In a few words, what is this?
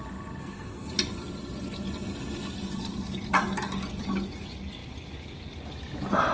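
water flow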